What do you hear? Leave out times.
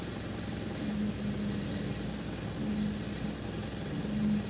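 Engine of a truck-mounted boom lift idling steadily.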